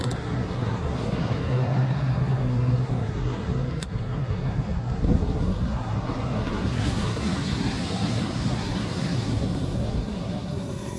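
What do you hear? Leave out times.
Wind buffeting the microphone: a steady, deep rumbling noise.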